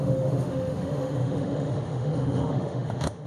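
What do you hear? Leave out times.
Steady fan-like room hum.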